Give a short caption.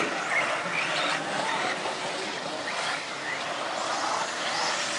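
Electric 4WD RC off-road buggies racing on a dirt track: motor and gear whine rising and falling as they accelerate and brake, over tyre noise on the dirt.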